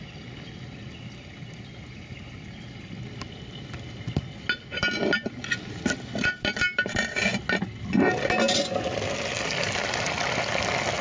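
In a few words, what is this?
Dutch oven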